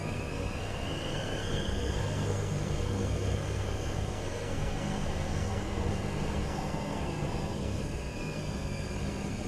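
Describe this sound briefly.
Candy GrandÓ GO145 front-loading washing machine running, its motor and drum whining as the drum turns.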